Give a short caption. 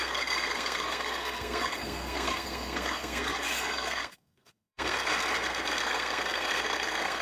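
Milling machine running steadily with a constant motor whine while its drill cuts holes in a cast iron flywheel blank.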